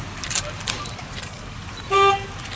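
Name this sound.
car horn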